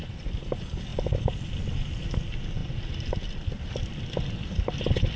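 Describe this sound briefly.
Mountain bike riding down a dirt flow trail: a steady rumble of tyres on dirt, with frequent knocks and rattles from the bike over bumps.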